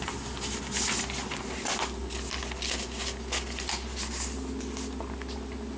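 Sheets of notebook paper being handled and swapped, a string of short crisp rustles and taps over a steady low room hum.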